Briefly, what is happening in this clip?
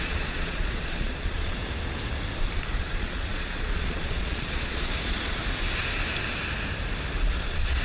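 Small surf waves breaking and washing up the sand.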